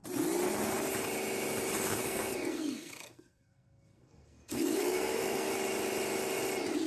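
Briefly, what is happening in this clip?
Bosch Aquatak electric pressure washer's motor and pump running while the long lance sprays water onto concrete.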